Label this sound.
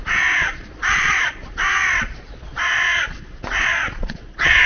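crow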